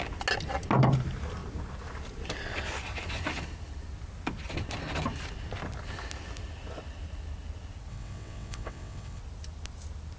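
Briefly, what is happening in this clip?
Knocks, clicks and scrapes of painting materials being handled on a worktop.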